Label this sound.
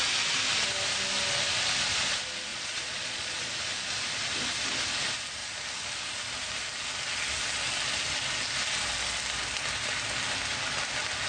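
frying food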